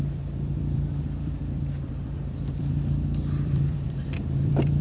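Car engine idling with a steady low hum, and a couple of short clicks near the end.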